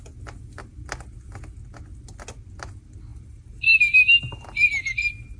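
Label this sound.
cockatoo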